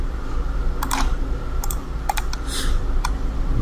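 Scattered clicks of a computer mouse and keyboard, about half a dozen short sharp clicks at uneven intervals, over a low steady hum.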